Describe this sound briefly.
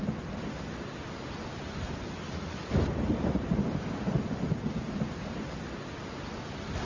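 Thunderstorm.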